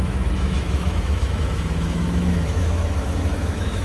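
1997 Mercedes-Benz C230's 2.3-litre four-cylinder engine idling, a steady low rumble.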